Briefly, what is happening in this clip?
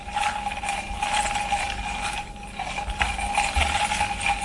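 A glass straw stirring crushed ice in a glass of sparkling fruit drink: dense clinking and rattling of ice against glass, with a steady ringing tone held throughout the stirring.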